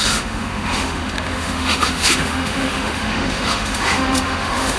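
Two dogs play-wrestling on grass: scattered short scuffles and rustles over a steady low rumble of distant traffic.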